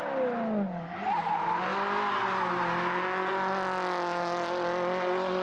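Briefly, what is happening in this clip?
Drift cars' engines at high revs, the pitch repeatedly climbing and falling as the throttle is worked through the slides, over continuous tyre squeal and skidding.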